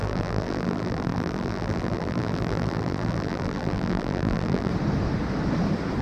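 Steady rush of ocean surf breaking on a rocky shore, mixed with wind buffeting the microphone.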